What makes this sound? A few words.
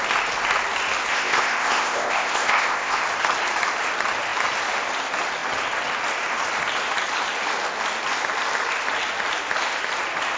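applause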